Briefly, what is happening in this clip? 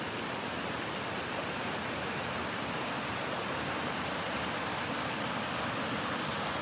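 Rushing water of small waterfalls and rapids.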